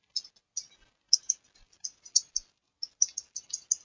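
Computer keyboard typing: a run of faint, light key clicks at an uneven pace, coming faster near the end.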